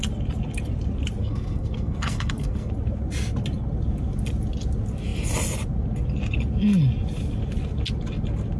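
A person chewing food close to the microphone, with small wet clicks, over a steady low hum. There is a brief burst of noise about five seconds in and a short hummed "mm" of enjoyment about a second later.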